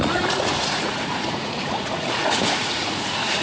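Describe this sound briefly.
Wind buffeting the microphone over splashing water as a dolphin leaps and rises out of the pool.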